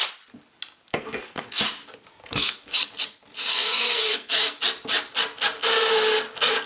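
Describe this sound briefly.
Cordless drill/driver boring pilot holes and driving screws into a wooden frame, running in short stop-start bursts.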